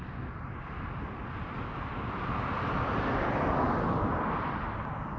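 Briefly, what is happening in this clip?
Tractor and Grimme potato harvester working in the field: a steady engine rumble.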